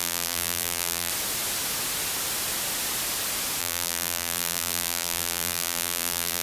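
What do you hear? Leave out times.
Loud, steady static hiss with nothing else in it, strongest in the highs and unchanging throughout: a glitch in the recording, with the picture frozen, rather than any sound from the ring.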